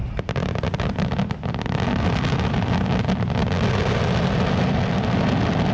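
Finale barrage of aerial firework shells: a string of sharp bangs and crackles in the first two seconds, then so many bursts at once that they merge into one continuous loud rumble, easing off near the end.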